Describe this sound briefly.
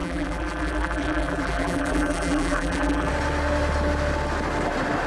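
Steady road noise and engine drone of a moving vehicle, heard from inside it.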